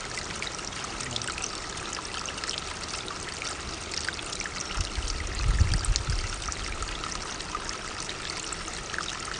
Cipressa, Imperia, Italien - Small stream in the mountains
Small stream in the mountains of Liguria. Later on you hear church bell.